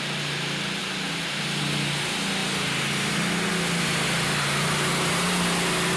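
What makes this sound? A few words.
pulling tractor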